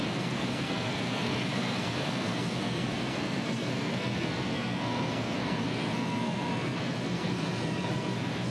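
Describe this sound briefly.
Corn flakes processing line machinery running: a loud, steady hum and rumble of motors and vibrating conveyors carrying the flakes.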